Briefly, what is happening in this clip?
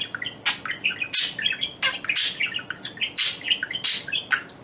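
Budgerigar chirping.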